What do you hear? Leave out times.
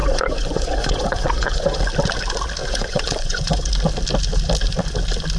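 Underwater sound of water rushing and bubbling as a free diver swims and dives, heard with the microphone submerged.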